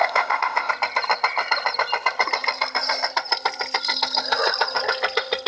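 A battery-powered 12-volt DC motor driving a water pump through a belt, running with a rapid, even clatter of about seven or eight beats a second.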